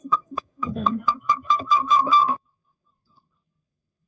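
Audio feedback loop between two computers on the same call: a string of short squeaky chirps at one pitch, coming faster and faster with garbled voice mixed in, cut off abruptly about two and a half seconds in when the sound is switched off.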